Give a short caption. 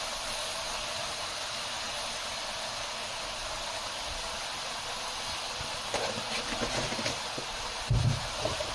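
Spinach and fenugreek leaves sizzling in a kadhai with a steady hiss.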